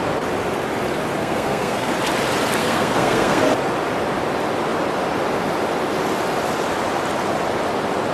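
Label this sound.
waterfall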